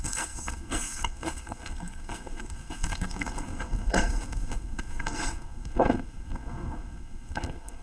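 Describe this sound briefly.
Potato and tortilla chips crunching as they are bitten and chewed, one crisp crunch after another.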